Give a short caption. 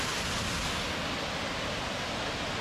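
Whangārei Falls pouring into its plunge pool.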